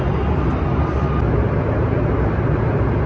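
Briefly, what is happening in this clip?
Steady jet cabin noise inside a Bombardier CRJ-550 regional jet in flight: the even rush of airflow and the two rear-mounted turbofans, with small shifts in level and tone a few times.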